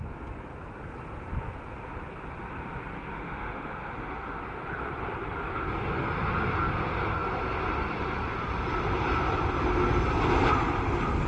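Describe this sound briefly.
Airbus A330 jet engines on landing approach, growing steadily louder, with a falling whine as the airliner passes.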